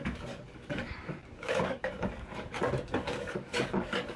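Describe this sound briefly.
Cardboard boxes and packaging being handled: irregular rustling and scraping with light knocks as boxed items are lifted, shifted and their flaps opened.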